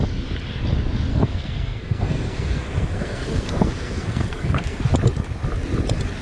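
Wind buffeting a GoPro Hero 5's microphone while a mountain bike is ridden along a dirt trail, over a constant rumble of tyres and drivetrain. Scattered short clicks and knocks come from the bike rattling over rough ground.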